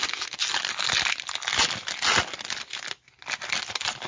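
Foil wrapper of a baseball card pack being torn open and crinkled by hand, a dense crackling that pauses briefly about two and a half seconds in before going on.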